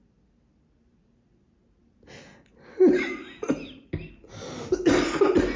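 African grey parrot making a run of short, raspy vocalizations, starting about two and a half seconds in and loudest near the end.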